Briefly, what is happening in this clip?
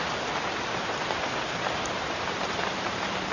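Light rain falling steadily, with scattered individual drops ticking on nearby surfaces.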